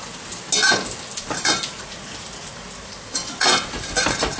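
Gloved hands taking sautéed mushrooms from a metal bowl and laying them on a loaded baguette: brief rustling and scraping sounds, the two loudest about half a second in and near three and a half seconds in.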